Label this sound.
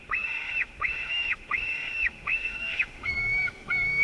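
eagle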